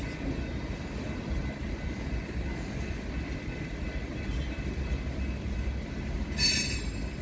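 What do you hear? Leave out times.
Freight train cars rolling past: a steady rumble of wheels on rail.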